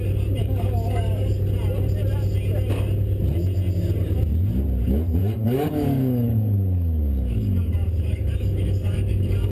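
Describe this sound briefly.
Demolition-race car engine idling steadily, heard from inside the gutted cabin.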